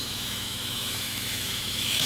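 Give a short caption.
Craft knife blade drawing through foam board: a faint, steady scratchy hiss.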